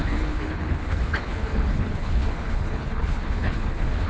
Community recreation center, Several women chatting and singing, Traffic Sound
Please turn up the volume a little
Binaural recordings, Sony PCM D100 + Soundman OKM II
Zhongshan District, Taipei City, Taiwan